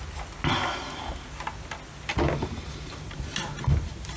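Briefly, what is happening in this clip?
Plastic clicks and knocks from the red plastic housing of a Milwaukee M18 six-bay battery charger as it is handled and pulled open into two halves.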